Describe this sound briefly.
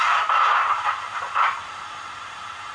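Sound-decoder effects from a model BR Standard Class 9F steam locomotive standing idle.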